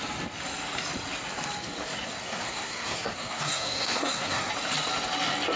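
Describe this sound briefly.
Passenger coaches of a train hauled by SECR C Class 0-6-0 steam locomotive No. 592 rolling past slowly, their wheels clicking irregularly over rail joints and pointwork, with a faint steam hiss from the engine pulling away ahead.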